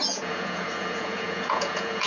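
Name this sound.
soldering torch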